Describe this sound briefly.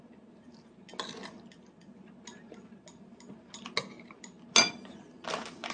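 A small metal spoon clicks and scrapes a few times against a plastic divided plate as a toddler scoops rice.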